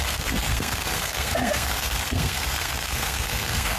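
Steady rain pattering, with a few soft knocks, the loudest a little past two seconds in, and a brief call about one and a half seconds in.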